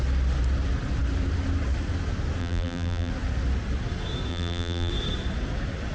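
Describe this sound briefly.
Traffic on a wet city main road.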